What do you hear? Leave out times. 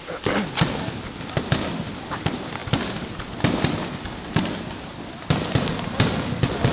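Aerial fireworks shells bursting over a seaside display: many sharp bangs in quick, irregular succession.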